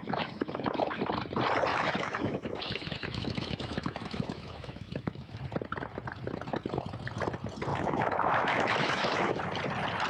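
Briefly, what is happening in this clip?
Wind rushing and buffeting over the microphone of a moving motorcycle, with engine and road noise underneath.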